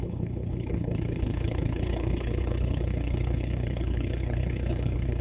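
2004 Volvo S60R's turbocharged inline-five idling steadily, warm, through an OBX catted downpipe with high-flow cats and a straight-piped exhaust.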